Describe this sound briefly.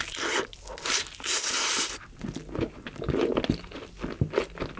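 Close-miked chewing of a cheeseburger: a dense run of small wet mouth clicks.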